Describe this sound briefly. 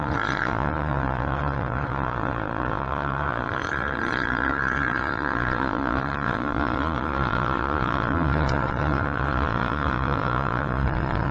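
Quad bike (ATV) engine running steadily as heard from on board while riding, its note shifting with the throttle, over wind and tyre noise.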